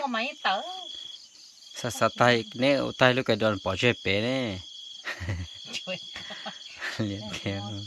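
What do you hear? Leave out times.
Crickets trilling at a steady high pitch in long stretches broken by short pauses, with people talking over them.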